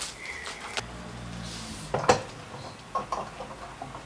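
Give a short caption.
A lampshade being handled and fitted onto a ceramic table-lamp base: light knocks and rustles.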